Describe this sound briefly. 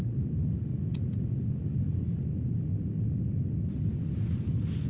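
Laptop keyboard typing: two single keystrokes.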